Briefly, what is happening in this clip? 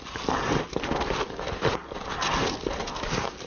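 Biting and chewing soft, powdery freezer frost, close up: a dense, continuous run of crunches.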